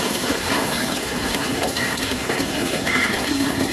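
Water poured in a steady stream from a large plastic bottle into a pot of meat and gravy, splashing into the liquid as the pot fills.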